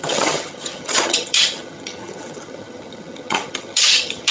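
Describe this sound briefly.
Packaging of a boxed nesting-doll set being handled and opened by hand: a series of short rustles and clacks.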